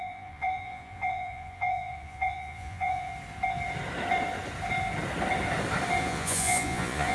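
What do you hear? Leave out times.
Japanese level-crossing warning bell ringing in steady, evenly spaced strikes.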